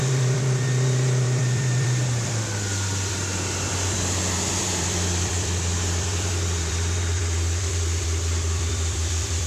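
Motorboat engine running steadily under way, a deep hum whose pitch drops about two and a half seconds in, with an abrupt change in the hum near the end.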